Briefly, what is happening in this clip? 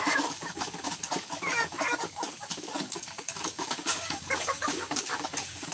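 A flock of chickens clucking.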